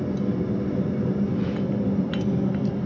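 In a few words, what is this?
hammer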